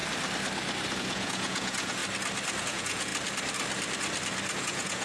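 Engine of a homemade, scrap-built helicopter running steadily with a fast, even rattle.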